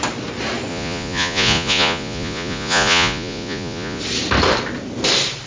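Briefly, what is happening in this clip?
A house's front door being opened and shut: a run of latch clicks and knocks.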